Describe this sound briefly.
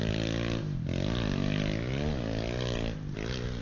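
Kawasaki KLX 140L pit bike's single-cylinder four-stroke engine, fitted with a new exhaust pipe, revving up and down as it is ridden through turns.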